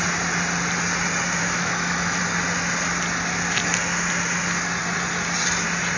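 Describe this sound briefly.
Tractor and tractor-drawn potato harvester running steadily while lifting potatoes, with a constant low engine hum under the rattle of the machinery. The sound grows gradually fainter as the machine moves away.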